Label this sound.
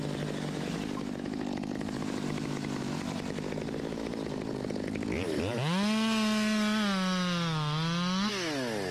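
chainsaw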